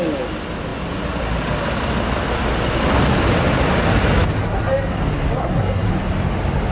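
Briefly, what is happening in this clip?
Porsche Carrera GT's V10 engine running in slow traffic and being revved.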